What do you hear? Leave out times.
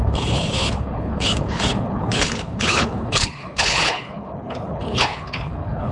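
Cordless Milwaukee impact wrench hammering in a run of short bursts, running down and tightening the sway bar link nut while the stud is held with a wrench.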